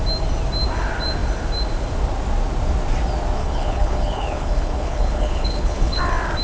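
Crows cawing, faintly about a second in and again near the end, among rows of short high chirps and small falling whistles from smaller birds, over a steady low rumble.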